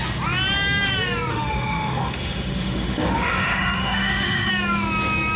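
Domestic cats in a territorial standoff, caterwauling: long, drawn-out, wavering yowls. One yowl runs from about half a second in for nearly two seconds, and a longer one starts just past the middle and carries on to the end.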